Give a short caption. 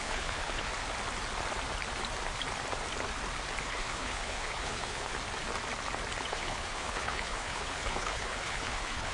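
Steady rain: an even hiss of falling drops with scattered small ticks, unchanging throughout.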